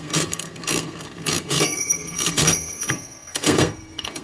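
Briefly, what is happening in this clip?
Facit C1-13 mechanical calculator being hand-cranked through a long division, 100 divided by 7: fast clattering clicks from the crank turns and carriage shifts. Short ringing tones come several times from its bell, which rings when a subtraction goes too far during division.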